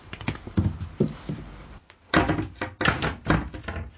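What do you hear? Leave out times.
Vinyl LP cardboard jackets being flipped through and handled: sleeves sliding and rustling against each other, with many sharp knocks and clicks.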